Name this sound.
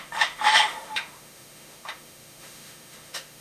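metal parts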